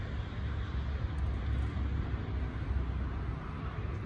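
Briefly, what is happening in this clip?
Steady freeway traffic noise: a continuous low rumble with a hiss of tyres over it.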